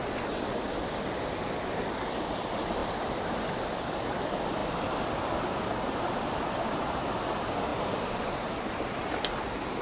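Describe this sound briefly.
Steady rushing of a small trout stream's water running over rocks.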